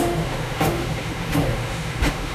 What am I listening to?
Wash hands
People wash the hands at the faucet.
Faucet, Hands, Wash